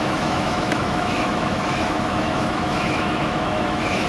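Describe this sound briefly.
Fire engine running at the fireground, its engine and pump making a steady hum with a constant whine over a noisy wash.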